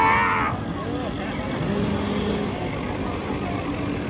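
A high scream in the first second, then a chainsaw engine revving up and holding briefly about two seconds in.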